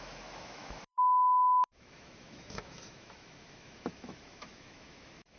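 A loud, steady beep tone at a single pitch, lasting under a second, about a second in, set off by brief silence on either side. After it, a knife slices a red onion on a plastic cutting board, giving a few light knocks of the blade on the board.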